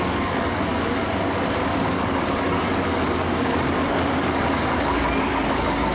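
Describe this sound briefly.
Diesel engines of heavy earthmoving machines running under load, with the low engine note shifting a few times.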